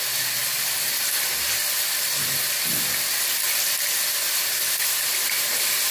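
Onions frying in oil on medium-to-high flame, a faint steady sizzle.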